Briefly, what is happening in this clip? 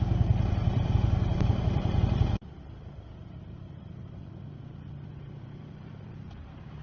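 Harley-Davidson Road King's V-twin engine running loud, its pitch rising and falling a little.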